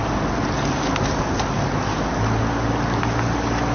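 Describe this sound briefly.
A motorboat's engine running with a steady low hum, under wind noise on the microphone and water rushing past, with a few sharp clicks.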